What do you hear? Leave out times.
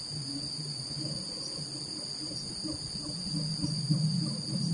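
Steady high-pitched insect drone, like a forest cicada chorus, holding two unchanging tones.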